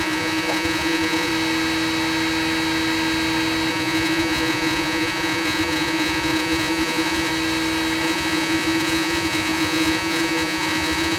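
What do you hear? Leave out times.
3D printer standing still with its cooling fans running: a steady hum with a high whine, unchanging throughout.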